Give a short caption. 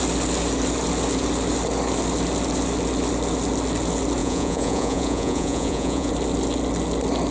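Ground beef and its grease sizzling steadily on a George Foreman electric contact grill, with a few faint ticks and a low steady hum underneath.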